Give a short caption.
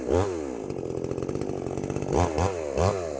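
MTM 62 SX two-stroke chainsaw cutting into a log.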